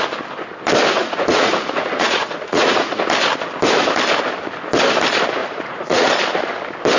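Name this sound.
firework battery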